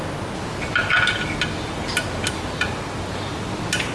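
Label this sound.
bolts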